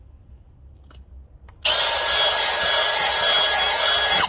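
Cordless drill spinning a bit in a freshly drilled hole in a thin metal fender bracket, opening the hole out a little larger. After a short pause with a couple of faint clicks, the drill runs with a steady whine for about two and a half seconds, then stops.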